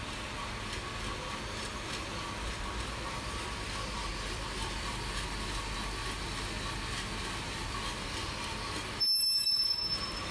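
Vina Roaster drum coffee roaster running: a steady mechanical whir of its motors and fan. About eight and a half seconds in, a brief loud high-pitched squeal.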